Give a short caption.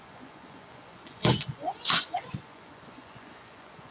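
A football being kicked.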